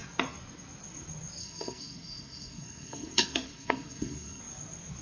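Computer mouse clicking: two clicks about half a second apart, then three more in quick succession about three and a half seconds in. A faint high steady whine runs underneath.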